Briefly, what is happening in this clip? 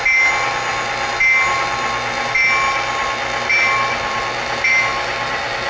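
O scale model trains running on a layout.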